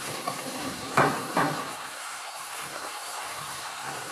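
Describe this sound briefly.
Puri deep-frying in hot oil in a kadhai, a steady sizzle.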